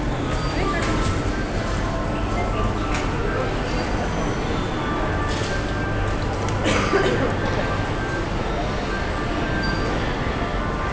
Maribor, Europark - shopping center walk
a short walk through the usual shopping center madness. the narratives of these places is almost the same everwhere, and so are the sounds.
(SD702 DPA4060)